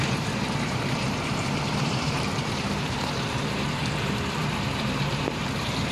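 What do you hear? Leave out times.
Steady hiss with a low hum underneath, the background noise of a kitchen.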